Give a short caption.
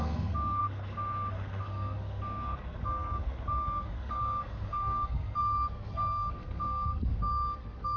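A rear-loader garbage truck's diesel engine revs as the truck pulls away.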